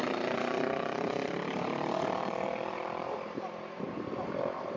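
Jet engines of a Boeing 737-700 (CFM56-7B turbofans) on final approach: a steady, distant drone with a slightly falling pitch.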